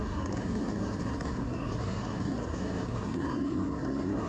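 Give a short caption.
1986 Honda CR500's single-cylinder two-stroke engine being ridden hard, revving up and down over and over.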